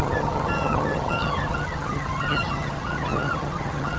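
A flock of birds calling, many short overlapping calls throughout, over a steady low rumble of wind on the microphone.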